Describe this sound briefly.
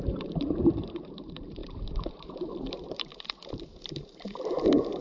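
Water noise picked up by a camera held underwater.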